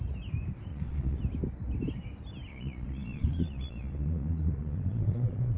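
Wind rumbling on the microphone with small birds chirping repeatedly. About four and a half seconds in, a low steady engine hum rises in and grows louder.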